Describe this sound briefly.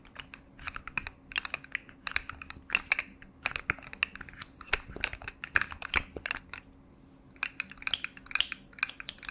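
Dense, irregular plastic clicking and clacking from a jointed rainbow fidget slug toy, its segments knocking together as it is flexed and twisted in the hands, with a few short pauses.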